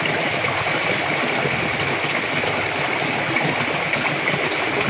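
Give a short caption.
Water of a small ditch stream flowing and trickling steadily.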